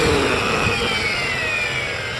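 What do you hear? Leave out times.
Angle grinder fitted with a foam buffing pad, running against a freshly painted 2K urethane scooter fender panel to polish it. A motor whine over the rubbing of the pad, wavering slowly up and down in pitch.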